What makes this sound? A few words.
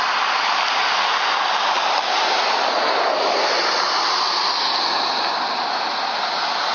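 noise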